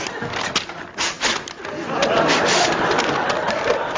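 A sheet of paper being crumpled and rustled in the hands, heard as a run of crackling crinkles with a denser stretch of crumpling about two seconds in.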